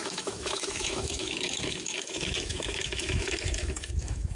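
Plastic spool of 9-gauge steel wire spinning on a stick as the wire is pulled off, giving fast, irregular clicking and rattling over a steady hum. A low rumble comes in about halfway through.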